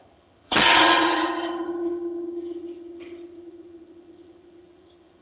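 An air gun pellet strikes the metal target holder behind the paper target with one sharp clang about half a second in, and the steel keeps ringing, fading out over about four seconds.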